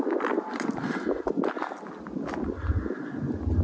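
Footsteps on loose gravel and dry dirt: a series of quiet, irregular crunching steps.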